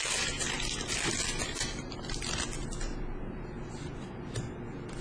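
Foil Pokémon booster pack wrapper crinkling and tearing as it is opened, three crackly bursts in the first two seconds, then softer rustling and light ticks of the trading cards being handled.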